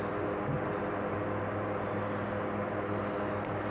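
Steady low background hum with a few faint steady tones running through it, and a faint tick near the end.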